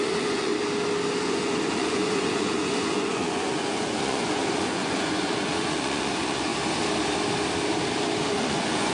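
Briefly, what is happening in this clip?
Diesel engines of emergency rescue trucks idling at close range: a steady engine rumble with a steady hum.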